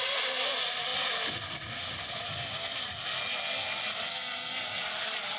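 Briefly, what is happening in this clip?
Propellers of a DJI Mini 3 Pro drone whining close by as it descends and hovers.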